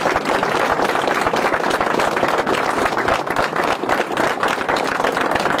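Audience applause: many people clapping at once in a dense, steady patter.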